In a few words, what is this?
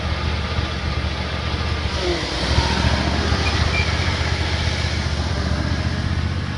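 truck engine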